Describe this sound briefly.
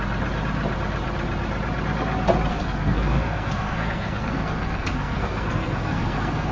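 Tata S-model 4x4 truck's diesel engine running steadily as the truck drives through a shallow river.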